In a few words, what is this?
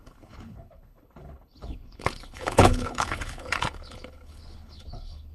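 objects crushed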